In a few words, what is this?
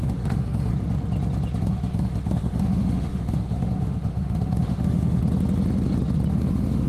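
motorcycle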